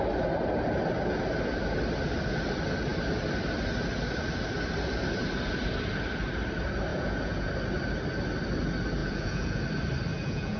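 Electric passenger train pulling slowly into an underground station platform: steady running noise with a thin high whine held throughout.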